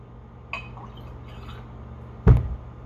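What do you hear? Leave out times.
Glass jars of muddy paint being handled on a tabletop.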